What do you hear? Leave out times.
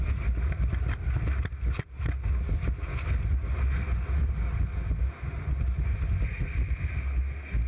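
Canoe hull sliding down a snowy slope, a steady loud scraping rumble carried through the hull to the bow-mounted camera.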